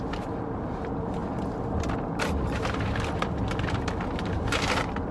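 Steady low rumble of a car running, heard from inside the cabin, with a couple of brief rustles.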